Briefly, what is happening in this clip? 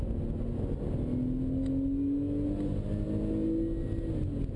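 Porsche 911 Carrera S flat-six engine under load, heard from inside the cabin at track speed over steady road and wind noise.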